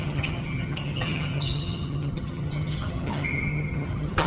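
Badminton rally sounds: sharp racket strikes on the shuttlecock and sneakers squeaking on the court floor, with one loud strike near the end.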